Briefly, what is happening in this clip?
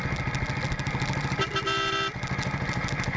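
Royal Enfield Classic single-cylinder motorcycle engine running steadily under way.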